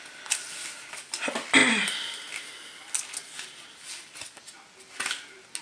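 Pages of a small paper guidebook being leafed through: scattered soft rustles and taps. About two seconds in there is a louder rustle with a short breathy, falling sound from the person.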